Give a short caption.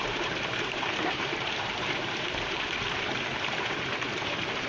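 Steady splashing rush of water from a town-square fountain's spouts pouring into its basin.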